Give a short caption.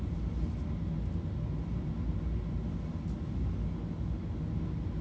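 Electric box fan running: a steady low rumble with no change in level.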